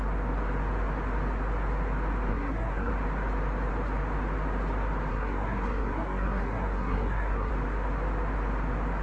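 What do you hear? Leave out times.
Steady cabin noise inside an Airbus A321neo airliner in flight: the low rumble of its Pratt & Whitney geared turbofan engines and the rush of air over the fuselage, with a faint steady hum.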